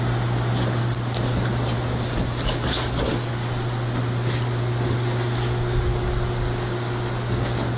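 A small dog playing with a rubber balloon on a tiled floor: a few scattered light taps and knocks from claws and the bouncing balloon, the loudest about two and a half seconds in, over a steady low hum.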